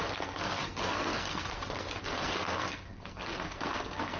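Thin plastic carrier bag rustling and crinkling as hands rummage through it, with a short lull about three seconds in.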